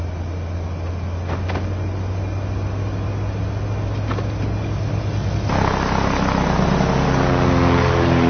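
Small propeller plane's engine droning steadily. About five and a half seconds in, a louder rushing noise and a whine falling in pitch join it as the plane dives toward the ground.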